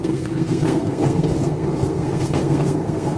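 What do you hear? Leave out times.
A steady low mechanical hum like an engine running, with a few sharp rustles and knocks of a phone brushing against a nylon jacket collar.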